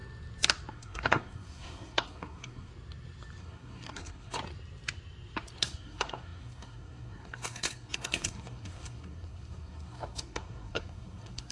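Light, irregular clicks and taps from a hand gripping and turning a cardboard firework cake tube, its paper wrapper ticking under the fingers, with a quick cluster of clicks about seven to eight seconds in.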